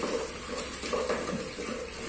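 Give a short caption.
Cooked kumutti greens being mashed in a clay pot with a churner (mathu) twirled between the palms: faint wet churning that pulses with each twist of the churner.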